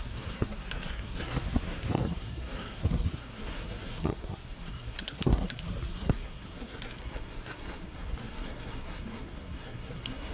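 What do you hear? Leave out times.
Mountain bike descending a dirt and gravel trail: tyres rolling on the dirt, wind rushing over the camera microphone, and repeated low thumps and rattles as the bike hits bumps.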